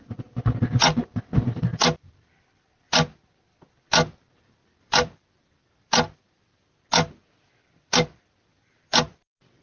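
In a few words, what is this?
clock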